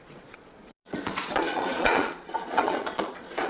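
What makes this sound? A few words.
pots and pans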